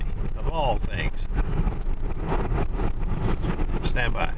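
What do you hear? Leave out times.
Car cabin noise while driving: a steady low rumble of engine and tyres on the road, heard from inside the car.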